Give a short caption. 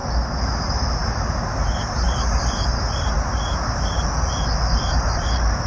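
Grass insects (crickets) chirping in an evening chorus.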